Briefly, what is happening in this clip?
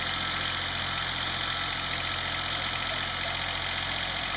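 Compact tractor engine idling steadily.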